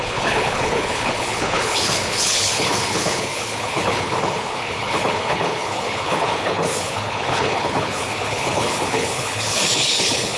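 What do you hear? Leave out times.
A container freight train hauled by JR Freight EF210 electric locomotive EF210-2 passes close by, its container wagons rolling past with a steady rhythmic clatter of wheels over the rail joints. Brief high wheel squeals cut in several times.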